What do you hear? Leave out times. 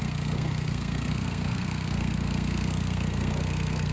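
Yamaha MT-09 three-cylinder engine idling through an Akrapovic full exhaust system with a carbon tip.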